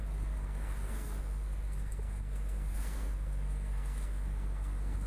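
Steady low rumble of a moving vehicle heard from inside the cabin: road and engine noise with a hiss of tyres and wind. The hiss swells briefly about a second in and again about three seconds in.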